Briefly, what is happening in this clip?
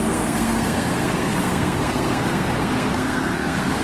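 Large tour coach driving past close by, its diesel engine and tyres making a loud, steady road noise with a low hum.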